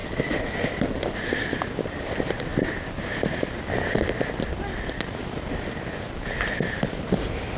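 Saddle tack being handled close to the microphone: scattered faint clicks and small knocks from the stirrup iron and stirrup-leather buckle as the leathers are adjusted. The loudest knock comes about four seconds in, over a low steady hiss.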